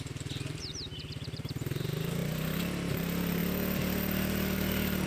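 ATV engine running, growing steadily louder as the quad drives closer.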